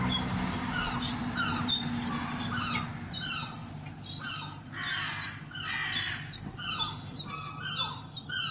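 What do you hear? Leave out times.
Seagulls calling outside an open window.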